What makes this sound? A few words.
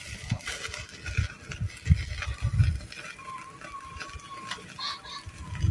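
fire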